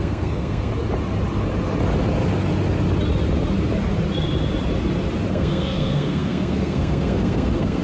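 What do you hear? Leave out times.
Motor vehicle running on the road: steady engine and road noise.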